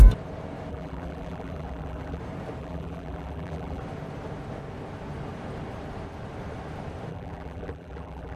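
Steady engine and road rumble inside a medium bus's passenger cabin as it drives, cutting off suddenly near the end.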